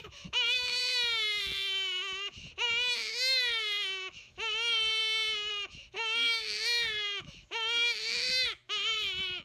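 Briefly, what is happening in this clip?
Infant crying hard.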